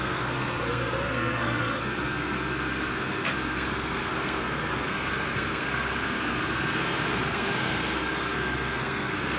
Via Fontesecco, LAquila AQ, Italia - men at work at a construction site
Men and machines at work on a road under the bridge. They're working on the public and private reconstruction after the Earthquake of 2009.
Abruzzo, Italia, 6 June 2020